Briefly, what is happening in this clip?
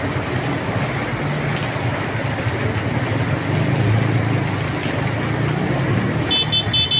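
Heavy rain falling steadily on a wet road, with motor traffic hissing and humming past.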